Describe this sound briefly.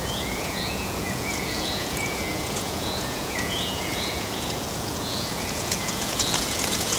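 Nature ambience of dry leaves rustling in the wind as a steady hiss.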